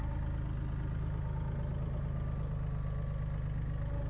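Massey Ferguson 135 tractor engine running steadily, heard from the driver's seat.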